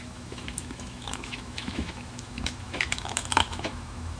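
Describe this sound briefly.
Boiled crawfish shells being cracked and peeled by hand: irregular sharp clicks and crackles, a few loud single snaps early on and small clusters later, with some chewing between.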